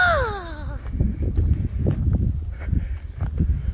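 One loud animal call, under a second long and falling in pitch, right at the start, then quiet outdoor background with a few faint knocks.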